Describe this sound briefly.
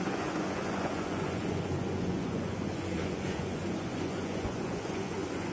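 Toilet-paper rewinding machine running: a steady mechanical hum and whir of its rollers and the tissue web.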